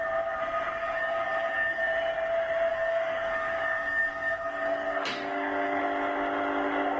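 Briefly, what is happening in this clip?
Air-raid siren transmitted on 6911 kHz shortwave, heard through a communications receiver in upper sideband.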